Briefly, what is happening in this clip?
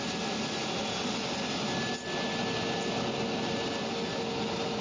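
Kentai KTC-150NF high-speed carbide-tipped circular saw cutting a 150 mm aluminium round bar: a loud, steady machining noise with a high whine that comes and goes, and a few short clicks along the way.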